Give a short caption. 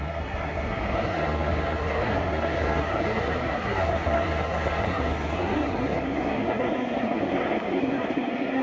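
Class 67 diesel locomotives hauling Pullman coaches pass through the station.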